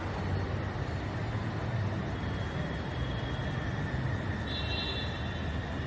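Steady low rumble of city background noise on an open-air elevated metro platform, with a few faint high tones coming in near the end.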